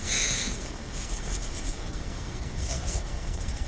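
Pencil writing on lined notebook paper: faint scratchy strokes, the clearest a short one near the start and lighter ones about three seconds in.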